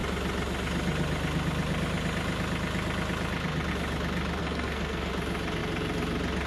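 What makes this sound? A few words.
tractor engine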